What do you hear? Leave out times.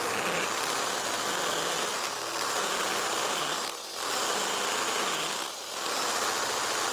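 Mollar MLR-CID20500-U cordless impact drill, set to speed 2, boring a 20 mm masonry bit into a masonry block, running continuously under heavy load with its motor pitch wavering.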